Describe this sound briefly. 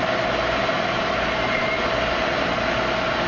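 End mill on a vertical milling machine cutting a clamped metal plate: a steady whining tone over the noise of the spindle and the cut, unchanging throughout.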